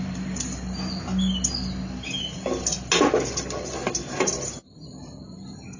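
A wooden spatula scrapes and knocks against an enamel pot as warm ghee is spread around the base. It comes as a cluster of clattering strokes about halfway through, over a steady low hum, and the sound cuts off suddenly near the end.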